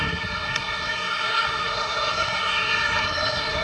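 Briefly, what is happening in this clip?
German two-tone emergency vehicle siren (Martinshorn) alternating steadily between a high and a low note.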